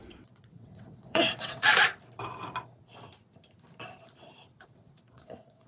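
A thin metal tool scraping and clicking against a wooden plug jammed inside a hole saw as it is pried out. Two short harsh scrapes come about one and a half seconds in, followed by scattered light clicks.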